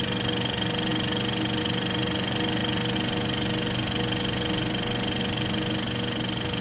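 A steady, even hum made of several held tones, like a machine or electrical drone, with no change in level.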